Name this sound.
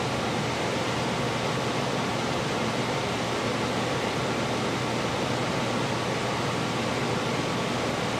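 room noise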